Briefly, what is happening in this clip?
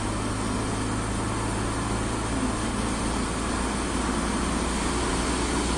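Car engine and tyre noise heard from inside the cabin, driving on a wet highway.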